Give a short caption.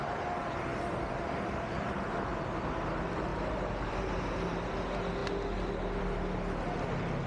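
Steady city street traffic on a busy multi-lane avenue: car engines running and passing, over continuous road noise, with engine pitch drifting up and down as vehicles speed up and slow.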